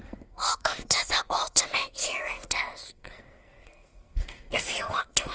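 A boy whispering close to the microphone, in short breathy phrases.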